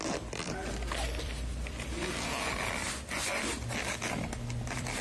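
Zipper on a nylon insulated lunch bag being pulled along its track in several short runs, with the fabric rustling as it is handled.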